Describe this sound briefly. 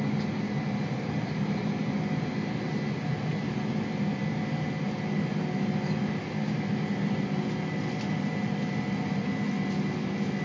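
Boeing 747-400 jet engines heard from inside the passenger cabin: a steady, even drone with a thin high tone running through it.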